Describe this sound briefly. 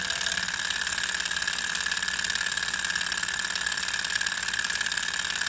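Sunnytech single-flywheel hot-air Stirling engine, heated by an alcohol lamp, running at about its top speed: a steady, even mechanical whir with a high steady tone over it.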